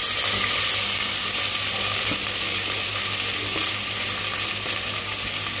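Sliced onions sizzling as they go into hot ghee in an aluminium pressure cooker, a steady frying hiss that slowly dies down as the onions cool the fat.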